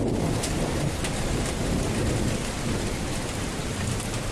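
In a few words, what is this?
thunderstorm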